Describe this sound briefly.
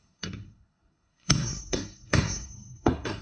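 Claw hammer striking a 4.5 mm hole punch to punch a hole through a leather strap into a wooden block: a series of sharp knocks. Two single blows come first.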